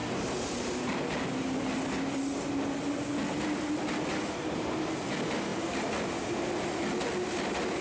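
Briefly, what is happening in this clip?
Meitetsu 1200 series electric train pulling out alongside the platform. A steady motor whine rises slowly in pitch as it gathers speed, over the rumble of the cars and wheels clicking across rail joints.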